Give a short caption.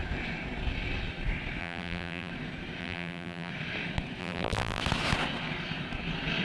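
A helicopter running on the ground some way off, a steady turbine and rotor sound.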